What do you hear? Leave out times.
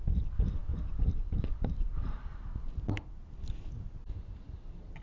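Omega De Ville watch movement's keyless works clicking as the crown stem is pulled and pushed between its positions.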